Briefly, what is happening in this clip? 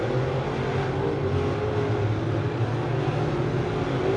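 A field of dirt-track crate late model race cars with crate V8 engines running at speed around the oval. It is a continuous, overlapping engine drone whose pitch wavers up and down as the cars lap.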